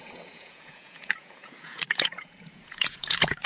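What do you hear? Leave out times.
Recorded underwater: a diver breathing through a regulator, with short hissing inhalations and long gushes of exhaled bubbles.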